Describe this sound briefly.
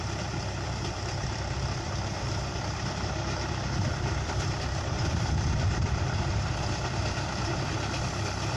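Mahindra tractor with a mounted reaper running steadily while cutting the standing crop.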